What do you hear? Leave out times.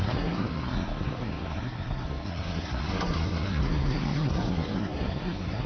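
Loud, steady low rumbling noise with a hiss over it, without a break, the soundtrack of grainy, foggy footage of an island.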